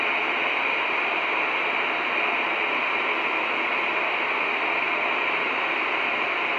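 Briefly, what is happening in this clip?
Oxy-acetylene torch with a #3 tip burning with a steady hiss as it heats a copper tube in a condenser coil to braze a leak with silver solder.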